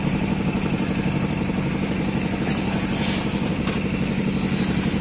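Motorcycle engine running at low revs, a steady, even pulsing hum.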